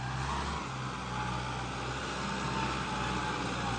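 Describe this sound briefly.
Kubota M6240 SUH tractor's four-cylinder turbo diesel working under load while pushing and leveling soil, the engine note rising and falling with the load.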